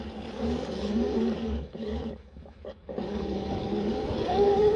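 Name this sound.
e-bike motor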